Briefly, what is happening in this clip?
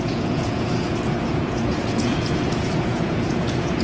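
Water drops pattering steadily onto slushy, melting snow on pavement, with scattered small drips and a faint steady hum underneath.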